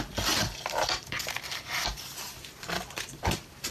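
Paper handled and cut on a paper trimmer: a rustling scrape of paper in the first second or so, then a few light clicks and taps of the paper and trimmer.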